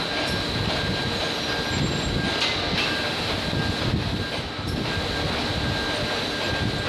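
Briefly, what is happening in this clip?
Steady din of factory machinery on a metal-processing shop floor, with a constant high whine running through it and a few sharp metallic knocks.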